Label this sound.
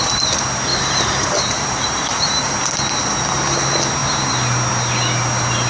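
ambience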